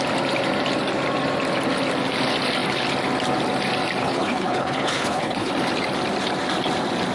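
Steady drone of a distant boat engine on the river, slowly fading, over a constant wash of water along the shore rocks, with a few light clicks and knocks.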